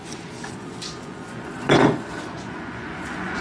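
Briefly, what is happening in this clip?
Kitchenware clatter.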